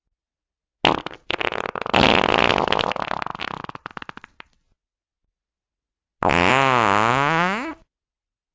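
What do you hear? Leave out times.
A string of fart sounds with gliding, wavering pitch, cut together with complete silence between them.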